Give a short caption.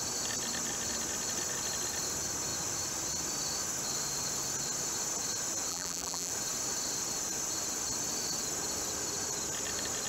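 Steady woodland insect chorus of crickets and other insects.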